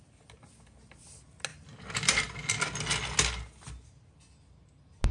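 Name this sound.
motorcycle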